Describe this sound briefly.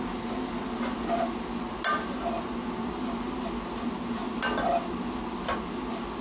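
A wooden spoon stirring shredded kadayıf pastry as it toasts in butter and sugar in a pan, a steady sizzle and scrape.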